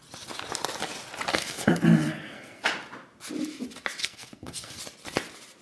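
Paper rustling and crinkling as a mailing envelope and a folded paper document are handled, with small sharp clicks and taps, busiest in the first half.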